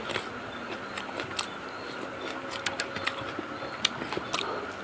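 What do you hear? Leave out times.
Close-up eating sounds of rice and dried eel being eaten by hand: many small wet lip smacks and chewing clicks.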